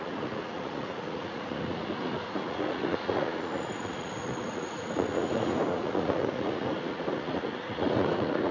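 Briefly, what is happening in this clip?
Jet engines of a departing Airbus A320-family airliner climbing out after takeoff.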